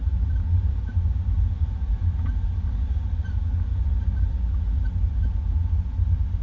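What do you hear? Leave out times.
Steady low rumble inside the cab of a 1991 Isuzu Trooper driving slowly along a dirt two-track, the sound of its engine and tyres.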